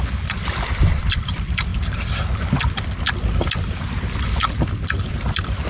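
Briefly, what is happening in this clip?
Steady low rumble of wind and sea.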